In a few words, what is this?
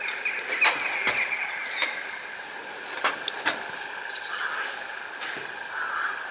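bird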